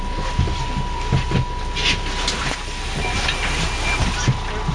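Inside a coach bus: steady low engine and road rumble with several low thumps and knocks from the cabin, and a faint steady high whine throughout.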